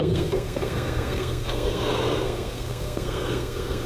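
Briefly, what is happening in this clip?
A person breathing through the nose close to the microphone.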